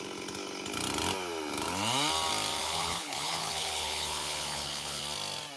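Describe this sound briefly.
Stihl MS 440 two-stroke chainsaw cutting up a felled tree trunk. It revs up and drops back again and again, with two long stretches held at full throttle in the cut.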